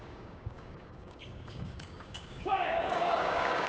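A table tennis rally: a run of sharp clicks of the celluloid ball off bats and table. Near the end of the third second the point ends and the arena crowd breaks into loud applause and cheering.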